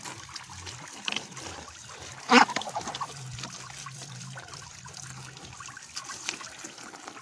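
Garden hose spraying water onto Muscovy ducks in a slatted wooden cage, with water splashing off feathers and slats. One short loud cry comes about two and a half seconds in.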